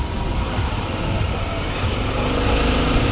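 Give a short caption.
Motorcycle engine running under way with a steady low rumble of wind on the microphone.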